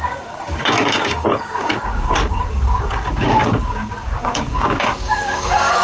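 Plastic clicks and knocks of a power plug being handled and pushed into a wall-mounted outlet strip, with a low steady hum setting in about one and a half seconds in.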